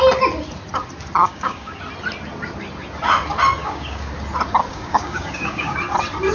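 Aseel chickens clucking in short, scattered calls, the loudest near the end.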